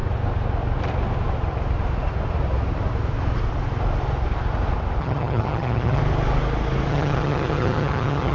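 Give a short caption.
Modenas GT128 motorcycle engine running steadily while riding through traffic, under a heavy wind rumble on the microphone.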